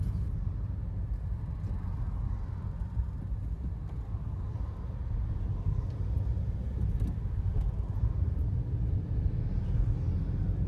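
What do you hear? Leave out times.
Car engine and road noise heard from inside the cabin: a steady low rumble while creeping along in a traffic jam.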